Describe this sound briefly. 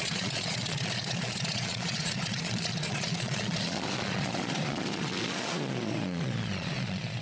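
Hot-rod V8 engine running loud with a fast, pulsing exhaust rumble.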